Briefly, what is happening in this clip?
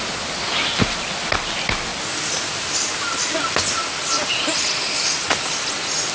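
A series of sharp knocks, like a tool striking.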